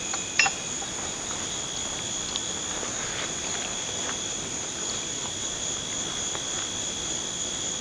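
Crickets singing in a faint, steady high-pitched trill, with one light metallic click a little after the start as a small metal stove part is set down.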